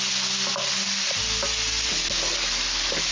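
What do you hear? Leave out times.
Ground pork sizzling in hot oil in a stone-coated nonstick frying pan as a wooden spatula stirs and breaks it up, with scattered sharp taps and scrapes of the spatula against the pan.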